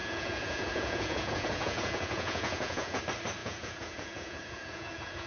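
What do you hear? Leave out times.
Coal train of hopper cars rolling past.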